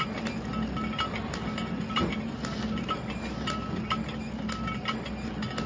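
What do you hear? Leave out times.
Flow-wrap packaging machine running, sealing and cutting soap bars in printed film.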